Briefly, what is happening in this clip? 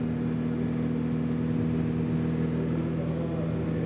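Volkswagen Golf GTI's turbocharged four-cylinder idling through a newly fitted aftermarket downpipe and Magnaflow muffler, heard at the tailpipe. The idle holds steady, shifting slightly in pitch a couple of times.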